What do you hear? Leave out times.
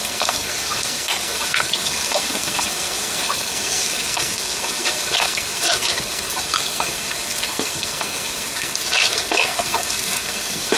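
Onions and spices frying in oil in a wok, a steady crackling sizzle.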